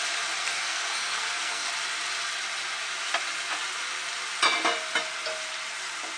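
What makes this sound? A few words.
frying pan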